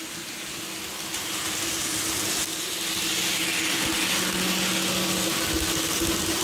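Atlas N scale EMD GP30 model locomotive and its freight cars running on the track: a steady mechanical whirr with a low hum, growing louder as the train comes closer.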